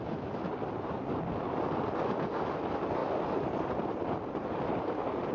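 Steady wind noise buffeting the microphone, mixed with rushing water, over choppy open sea.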